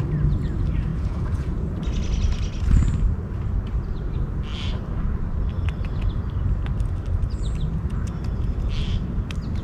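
Wild birds chirping in short high calls, with scattered small clicks as a gray squirrel picks through seed and nuts in a metal tray feeder, over a steady low rumble.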